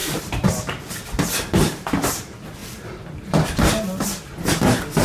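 Boxing gloves landing during sparring: a quick, irregular run of sharp slaps and thuds of punches on gloves and body, with a short lull in the middle.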